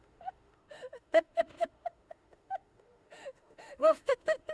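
A woman giggling: short, high-pitched laughs in uneven runs, some of them breathy.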